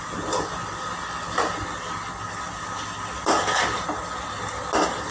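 Spatula stirring chopped red cabbage and vegetables in a nonstick frying pan, scraping and knocking against the pan a handful of times, the loudest a little past the middle.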